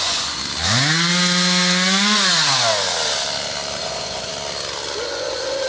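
Small Stihl two-stroke chainsaw cutting underbrush: it drops from full throttle to idle, revs up again and holds for about a second and a half, then falls back to idle. A fainter steady higher tone joins near the end.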